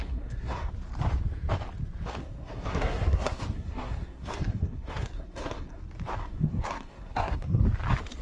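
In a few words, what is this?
footsteps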